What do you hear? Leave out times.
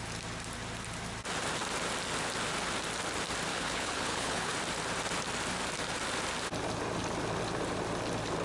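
Steady rain falling.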